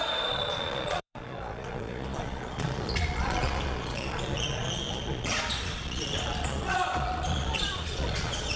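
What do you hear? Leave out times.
Indoor volleyball rallies in a reverberant sports hall: players and spectators shouting and cheering, the ball thudding off hands and bouncing on the wooden floor, with a brief high referee's whistle several times. The sound breaks off sharply at a few edit cuts.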